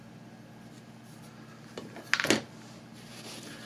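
A steel combination square set down on a wooden workbench with a short metallic clatter about two and a half seconds in, then faint rubbing as wood blocks are handled.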